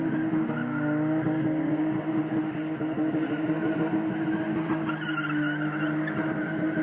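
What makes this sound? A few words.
drifting car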